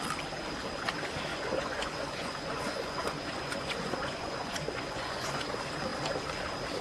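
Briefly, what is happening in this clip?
Steady rushing trickle of a stream.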